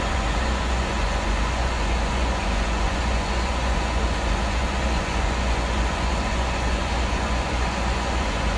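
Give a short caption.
Navistar MaxxForce DT diesel engine running steadily with a low rumble during a parked forced regeneration of the diesel particulate filter.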